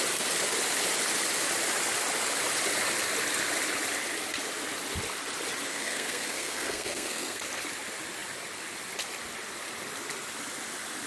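Small rocky forest stream running over little cascades, a steady rush of water that grows fainter in the second half. A few brief sharp clicks break through it.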